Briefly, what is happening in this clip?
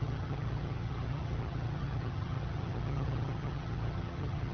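Cessna 172F's Continental O-300 six-cylinder engine and propeller, a loud, steady low drone with a hiss of airflow over it, heard inside the cabin.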